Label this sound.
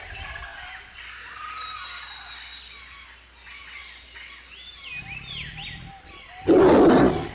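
big cat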